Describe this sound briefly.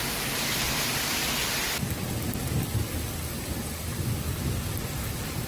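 Heavy rain pouring steadily onto flooded pavement.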